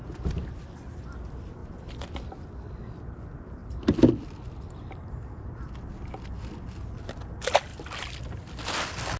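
Handling noise of unhooking a small fish and working the tackle in a plastic kayak: scattered knocks and rustles over a low steady rumble, the loudest knock about four seconds in, and a brief rushing noise near the end.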